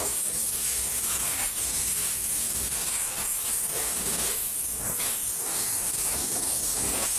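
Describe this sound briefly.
High-pressure washer jet spraying a truck's wheel, fender and mudflap: a steady, loud hiss, strongest in the high end.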